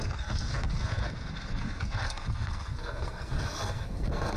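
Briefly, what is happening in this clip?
Mountain bike running fast down a dirt forest trail, heard from a camera on the rider: a steady rumble of tyres over dirt and leaves with constant clattering and rattling from the bike, and wind on the microphone.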